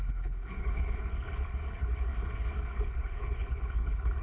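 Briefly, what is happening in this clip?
Motorcycle engine running steadily while riding along at road speed, with wind rumbling on the handlebar-mounted microphone.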